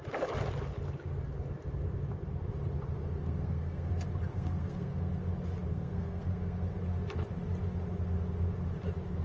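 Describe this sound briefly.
A steady low motor hum throughout.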